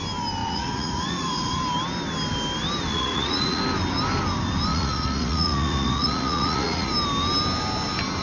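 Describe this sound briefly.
Electric motor and propeller of a Shockflyer Edge foam aerobatic RC plane in a nose-up prop hang, a whine whose pitch wavers up and down as the throttle is worked to hold the hover.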